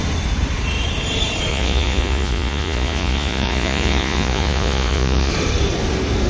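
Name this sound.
traffic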